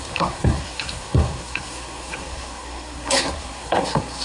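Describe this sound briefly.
Kitchen clatter.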